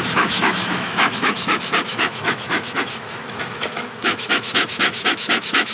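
Bee smoker's bellows pumped in quick, even puffs, about five a second, with a short pause midway.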